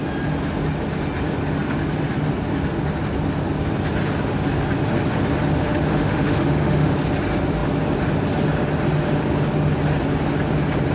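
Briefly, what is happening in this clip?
Bucket-wheel excavator and belt-conveyor machinery running: a steady low rumble with a constant hum. It grows louder.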